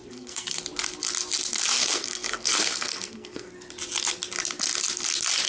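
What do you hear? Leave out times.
Foil wrappers of trading-card packs crinkling in repeated short bursts as they are handled and opened.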